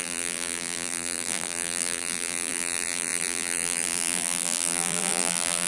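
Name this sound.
waterfall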